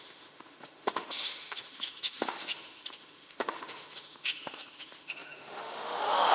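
Tennis rally on a hard court: sharp racket-on-ball hits about once a second, with players' footsteps between them. About six seconds in, crowd applause and cheering swell up loudly as the point ends.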